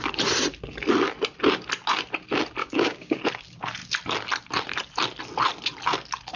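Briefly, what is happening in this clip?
Close-miked, wet chewing and lip-smacking from eating mala-sauced pig's trotters: a dense, steady run of sticky smacks and clicks.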